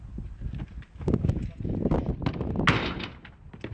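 A string of sharp knocks and thuds, typical of a football being kicked and bounced during a drill, with a heavier low rumble from about one to three and a half seconds in.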